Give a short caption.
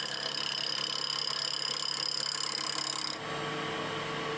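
Wood lathe running while a gouge makes light cuts on a wooden letter-opener blank mounted off its centre axis.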